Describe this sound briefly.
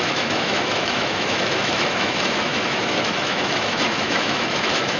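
Steady rain drumming on a surface: a dense, even patter of drops.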